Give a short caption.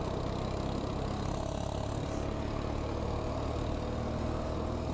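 A racing kart's small single-cylinder engine running steadily under throttle, heard from the driver's seat, its pitch holding nearly level as the kart laps the track.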